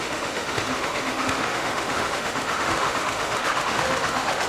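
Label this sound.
tractor engine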